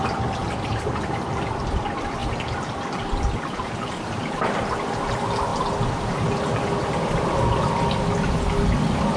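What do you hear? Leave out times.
Small tiered garden fountain, its water steadily trickling and splashing.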